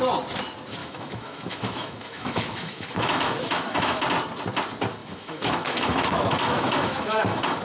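Voices calling out from ringside during an MMA bout, with a few sharp slaps of kicks and punches landing.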